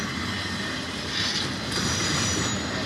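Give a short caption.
Double-stack intermodal freight cars rolling past: steel wheels clacking over the rail and rumbling.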